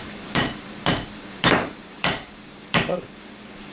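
A cooked Dungeness crab claw struck sharply again and again against the rim of a glass bowl to shake the meat out of the shell. Six hard knocks come about half a second apart, each with a brief ring, and they stop about three seconds in.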